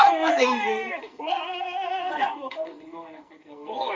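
Excited people laughing and shrieking in high voices, with cries that swoop downward and waver. A sharp clap comes right at the start.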